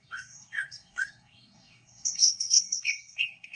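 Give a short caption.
Male green leafbird (cucak ijo) singing in quick runs of short chirps and whistled notes that slide up and down.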